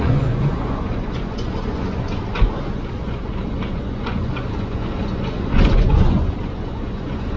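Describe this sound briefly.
Cabin noise of a moving bus.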